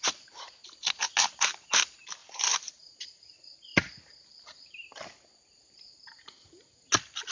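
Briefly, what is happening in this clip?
Dry fibrous coconut husk crunching and ripping as a coconut is levered against a pointed husking stake and the husk is torn off.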